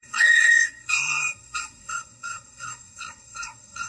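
Husky puppies whimpering: two long, high-pitched whines, then a run of short squeaky whimpers, about two or three a second.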